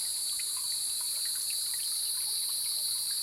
種瓜坑溪, 成功里 Puli Township - Cicadas and Stream
Cicadas cry, Sound of water
Zoom H2n Spatial audio